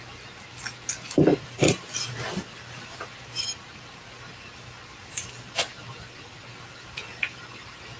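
Scattered light clicks and taps of a nail-art pick-up tool against a triangle tray of tiny beads as beads are picked up, the two loudest knocks coming about one and a half to two seconds in.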